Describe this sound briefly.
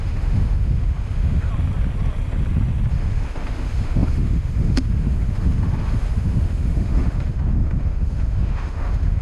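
Wind buffeting the microphone during a fast mountain-bike descent, a heavy low rumble, mixed with tyre noise and scattered sharp clicks and rattles from the bike on rough dirt trail.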